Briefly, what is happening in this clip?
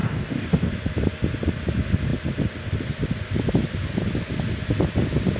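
Steady rumbling air noise from a fan, with the airflow buffeting the microphone.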